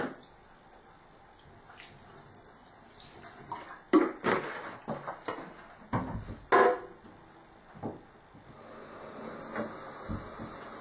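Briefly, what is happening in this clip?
Scattered knocks and clatters of laundry appliances being handled.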